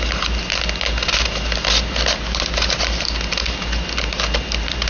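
A 3D-printed nylon helicopter-cube twisty puzzle being turned by hand: its pieces click and scrape in quick, irregular runs as the faces rotate through a sequence of moves.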